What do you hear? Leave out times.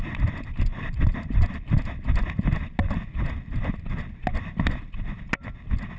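Footfalls of someone running down a dirt trail, heard as quick, uneven thuds and knocks through a chest-mounted GoPro Hero 2 that jolts with each stride.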